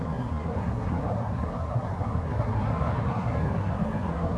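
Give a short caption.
Low, steady drone of a distant engine under outdoor background noise.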